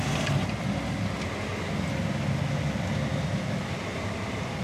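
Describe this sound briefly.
Tractor engine running steadily under load, heard from inside its closed cab as a low drone.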